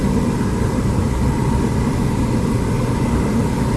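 A car's starter motor cranking the engine steadily without it firing, the engine computer unplugged so there is no fuel or spark.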